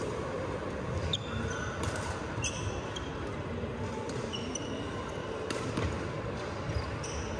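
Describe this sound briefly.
Badminton rally: sharp racket strikes on the shuttlecock and sneakers squeaking on the wooden court, over a steady background of crowd chatter.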